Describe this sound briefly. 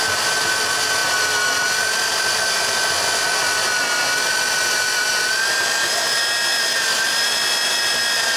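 Handheld portable band saw cutting through 1.5-inch square steel tube, a steady motor and blade whine whose pitch wavers slightly under load.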